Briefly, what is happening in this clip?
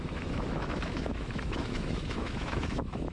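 Wind buffeting the microphone of a downhill mountain bike's onboard camera at riding speed, with a continuous clatter and rattle of the bike over a rocky, rooty trail.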